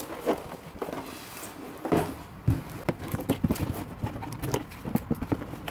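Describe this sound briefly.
Cardboard box being handled and opened: irregular taps, knocks and rubbing on the cardboard.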